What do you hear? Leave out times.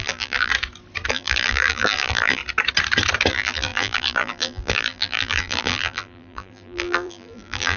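Typing on a computer keyboard: runs of rapid keystrokes broken by short pauses, over a faint steady hum.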